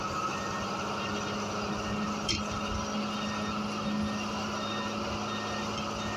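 Steady engine and road noise heard inside the cab of a large motor vehicle driving at speed, with a steady low hum and one brief sharp click about two seconds in.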